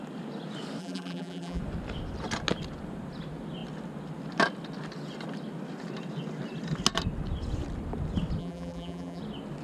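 A telescoping sign pole being twisted and collapsed by hand: three or four sharp clicks and knocks as its sections slide and lock, with rubbing and rumbling handling noise over a steady street background.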